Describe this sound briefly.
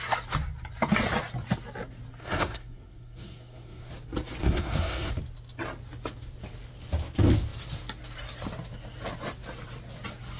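Packaging rustling and tearing, with items being handled in a cardboard box.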